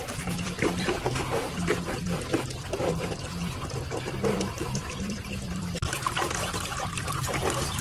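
Liquid trickling and dribbling, with small wet clicks and squelches, as a fresh cow stomach is pierced with a bamboo tube and its fluid drains through a wicker basket into a basin.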